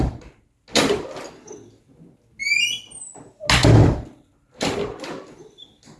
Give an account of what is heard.
Sound effects > Objects / House appliances
DOORWood-Samsung Galaxy Smartphone, CU Master Bathroom, Door Open, Close Nicholas Judy TDC
A master bathroom door opening and closing.